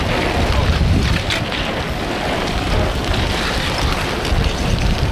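Wind rumbling on the microphone, with a few faint sharp clicks from the cracking crust of a slowly advancing lava flow. The clearest click comes about one and a half seconds in.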